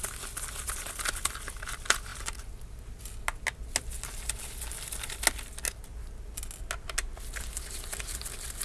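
Small scattered clicks and ticks of a Phillips screwdriver backing out a laptop battery's small screws, with gloved hands handling the parts, over a low steady hum.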